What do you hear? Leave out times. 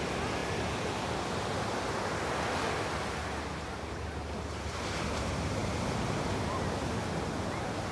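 Ocean surf washing up the beach.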